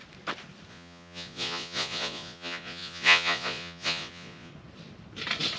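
Metal grill grate being set over a campfire and shifted on the stones of a rock fire ring: scraping and clinking in several short bursts, the loudest about three seconds in.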